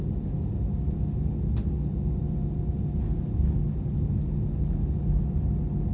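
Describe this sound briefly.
Airbus A320 cabin noise while taxiing: a steady engine hum over the low rumble of the airframe rolling on concrete, with a few faint clicks.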